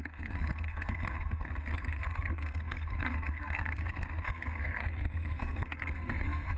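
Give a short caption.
Wind buffeting the mountain bike's handlebar camera microphone as a steady low rumble, mixed with the knobby tyre rolling over the dirt trail on a fast downhill run.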